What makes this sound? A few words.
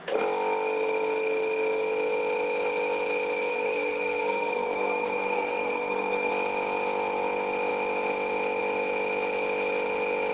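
appliance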